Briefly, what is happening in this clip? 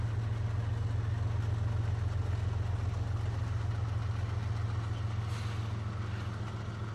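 CSX diesel-electric freight locomotives passing slowly at close range: a steady, deep engine drone with a fast pulsing rumble underneath.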